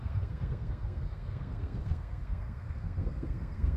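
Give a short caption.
Wind buffeting the microphone, a low rumble that rises and falls.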